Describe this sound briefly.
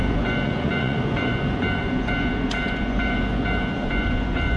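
Japanese railway level-crossing warning bell ringing its repeated 'kan-kan' tone while a train rumbles through the crossing.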